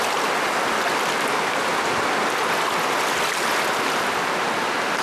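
Rushing river water: a steady, even rush of fast-flowing whitewater, fading in over the first moment.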